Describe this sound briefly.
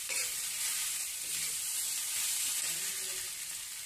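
Chopped onions sizzling as they fry in oil in an iron kadhai, stirred with a steel spatula that scrapes and clicks against the pan. The onions are cooked through.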